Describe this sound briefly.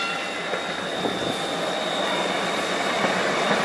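PCC streetcar passing on a curve: its steel wheels click over the rail.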